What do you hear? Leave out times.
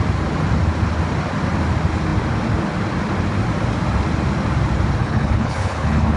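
Emergency vehicle engines running at a fire station as the apparatus responds, a steady heavy low rumble.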